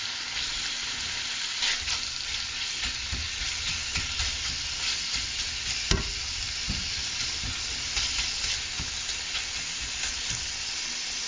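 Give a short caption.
Chicken pieces frying in a pan: a sizzle that builds as the pan gets hot and grows louder.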